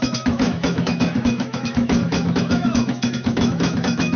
Santiago de Cuba, ritual de vodú, sacrificio de animales